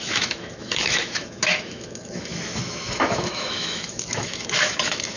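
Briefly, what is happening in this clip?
Paper butter wrappers crinkling and tearing as sticks of butter are unwrapped and pieces dropped into a nonstick electric skillet.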